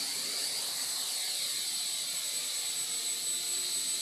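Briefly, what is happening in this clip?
Blade mQx micro quadcopter's small electric motors and propellers whining steadily at a high pitch.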